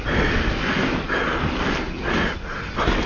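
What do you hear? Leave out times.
Pivot Firebird enduro mountain bike riding fast down a dirt singletrack: a steady rumble of knobby tyres on the trail surface, with the chain and frame rattling and knocking over bumps.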